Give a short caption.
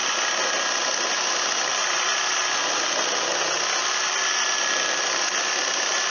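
Corded reciprocating saw with a Zubr 155713-21 (S1111K) 210 mm coarse-tooth wood blade, 3 teeth per inch, cutting through a raw birch log.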